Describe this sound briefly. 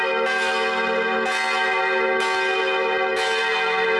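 Full peal of a six-bell church ring, tuned As° c' es' f' g' b', heard from inside the belfry.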